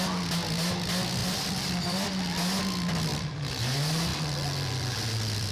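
Demolition derby cars' engines revving hard. One loud engine rises and falls in pitch again and again, then settles to a lower, steadier note near the end, over a constant hiss of other engines and spinning tyres.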